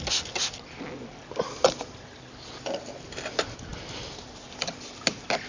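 Scattered light scrapes and clicks of a steel trowel working wet cement mortar into a gap between bricks.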